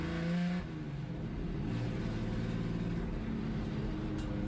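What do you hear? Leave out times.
Chevrolet Opala 250 race car's inline-six engine at racing revs, heard from inside the stripped cabin.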